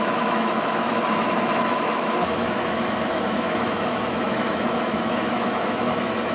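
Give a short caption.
Milling machine spindle running steadily.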